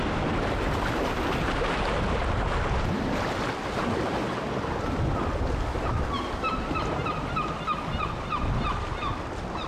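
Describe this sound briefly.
Sea water sloshing and wind buffeting the microphone as a sea kayak is paddled through choppy water.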